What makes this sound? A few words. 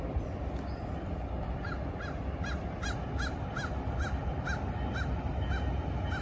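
bird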